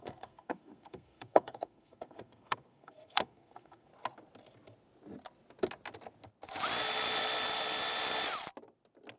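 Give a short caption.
Cordless power tool spinning a 10 mm socket on an extension to back off the shifter's rear mounting nuts. It makes three runs.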